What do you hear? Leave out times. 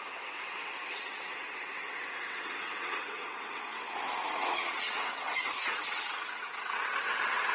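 A 1991 BMY M931A2 5-ton 6x6 military truck with an 8.3-litre Cummins turbo diesel drives past.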